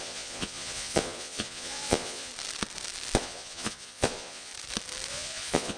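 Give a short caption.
Aerial fireworks bursting overhead.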